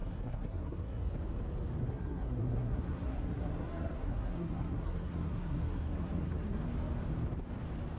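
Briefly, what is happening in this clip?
Steady drone of a jump plane's engine under loud wind rushing across the microphone.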